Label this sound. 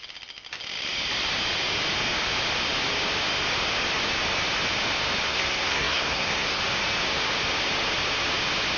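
electric motor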